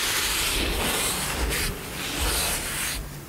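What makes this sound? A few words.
microphone rubbing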